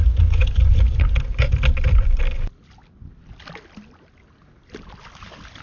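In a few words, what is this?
water splash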